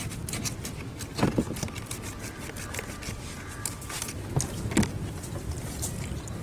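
Kitchen knife cutting and scraping along a scaled fish's back as the fin spines are trimmed off, with fine ticking at first. A few sharp knocks follow, the loudest about four and a half seconds in.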